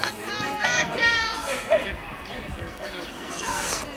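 Young players' high-pitched shouts and calls across a football pitch, with a sharp thud of the ball being kicked about two seconds in.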